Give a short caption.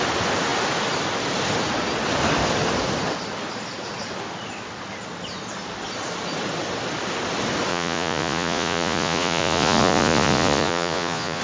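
Small waves washing onto a sandy beach, the surf swelling and falling back in two long surges.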